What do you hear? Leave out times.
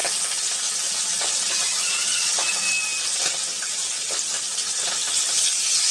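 Fish frying in hot oil in a pan: a steady sizzle with scattered pops and spatters.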